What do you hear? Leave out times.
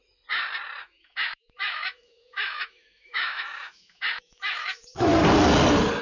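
Animal calls.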